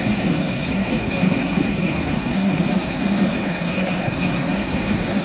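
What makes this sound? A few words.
jet aircraft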